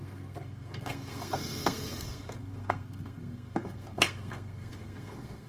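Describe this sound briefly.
Scattered small clicks and taps of hands working power-supply cables against a metal PC case.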